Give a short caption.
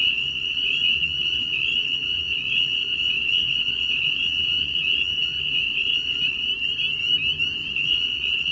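A chorus of male spring peepers giving their breeding call: many short, high, rising peeps overlapping into a steady shrill din.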